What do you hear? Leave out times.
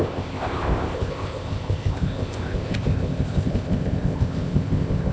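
A train running steadily: a continuous heavy rumble with the clatter of wheels on the rails.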